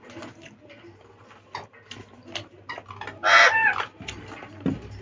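Close-up eating sounds: wet mouth clicks and smacks while food is eaten by hand off a plate. About three seconds in comes a brief, loud animal call that falls in pitch.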